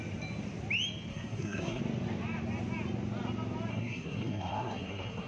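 Large tour bus diesel engine idling with a steady low hum, under the chatter of bystanders' voices. A short high chirp about a second in.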